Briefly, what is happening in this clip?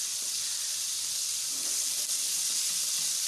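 Ginger-garlic paste sizzling in hot oil in a wok while a silicone spatula stirs it.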